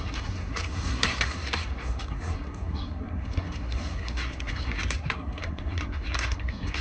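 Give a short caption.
Two cats crunching dry kibble and pushing it around in an aluminium foil tray: a constant, irregular run of small crunches and clicks, over a steady low rumble.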